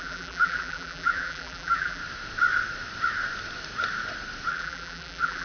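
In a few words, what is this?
boiling water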